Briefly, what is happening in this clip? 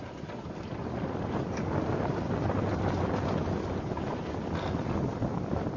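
Wind rushing over an onboard microphone as an Intamin suspended catapult roller coaster train speeds along its track, with a low rumble underneath.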